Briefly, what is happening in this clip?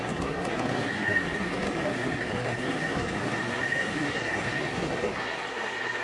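Onboard sound from a small electric RC vehicle carrying the camera across asphalt: a loud, rough rumble of wheels and chassis on the pavement.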